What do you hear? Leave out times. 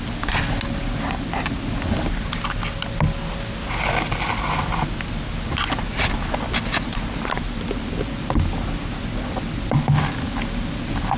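Scattered light clicks and taps on a plastic hamster bin.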